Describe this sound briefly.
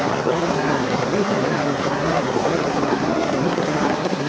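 Steady rushing road and wind noise of a car moving at highway speed, with wind blowing over the microphone.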